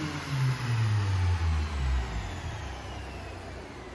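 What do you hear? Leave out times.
Turbocharged Honda K20Z3 2.0 L inline-four in a 2008 Civic Si winding down after a full-throttle dyno pull.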